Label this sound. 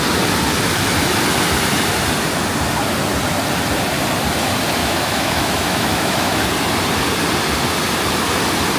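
ocean waves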